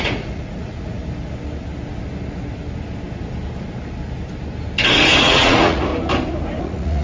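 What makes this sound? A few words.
forklift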